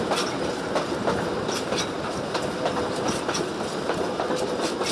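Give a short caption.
Early-1900s South Australian Railways wooden passenger carriages rolling along a narrow-gauge track behind a steam locomotive, with a steady rumble of wheels on rail.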